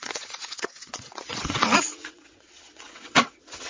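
Cardboard mailer's tear strip being ripped open, then rustling and crinkling of cardboard and a plastic-wrapped box being handled, with a sharp knock about three seconds in.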